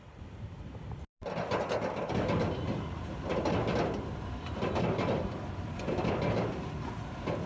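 Metal wok ladle scraping and clanking against a wok as greens are stir-fried over a gas burner, starting about one and a half seconds in: five strong strokes about every second and a quarter, over a steady hiss.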